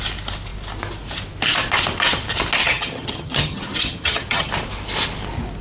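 A tarot deck being shuffled by hand: a faint run of quick, soft card rustles and flicks lasting about four seconds, stopping shortly before the end.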